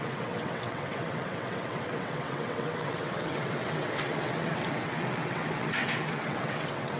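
Steady hiss and hum of a 1999 Rheem 4-ton heat pump's outdoor unit running through its defrost cycle, melting the ice off its coil. A few light clicks come in the second half, the sharpest about five and a half seconds in.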